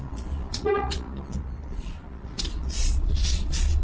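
Eating with chopsticks from a bowl: repeated light clicks and short chewing and slurping sounds. A short horn-like toot sounds about a second in, and a low vehicle rumble swells near the end.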